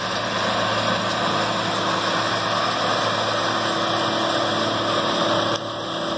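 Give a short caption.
Gleaner C2 self-propelled combine running as it harvests soybeans.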